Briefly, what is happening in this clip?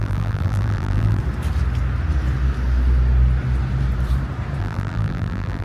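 Street traffic: a motor vehicle passing close by.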